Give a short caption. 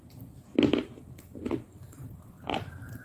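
Close-miked eating sounds: wet chewing and lip smacking in about eight separate, irregular bursts.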